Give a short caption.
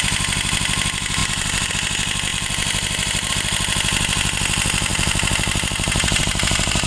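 Piaggio Ape three-wheeler's single-cylinder engine idling steadily with an even, rapid beat of firing strokes.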